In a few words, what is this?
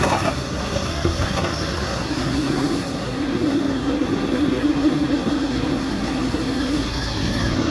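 excavator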